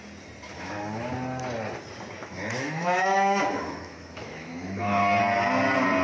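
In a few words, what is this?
cattle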